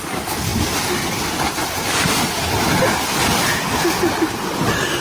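Water splashing and churning as an African elephant wades through shallow river water, the splashing swelling and easing with her steps.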